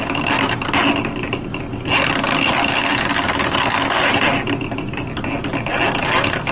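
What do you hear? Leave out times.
CIM motor running under a Jaguar speed controller's PID speed control, its running sound rising and falling as the set speed is changed on the joystick.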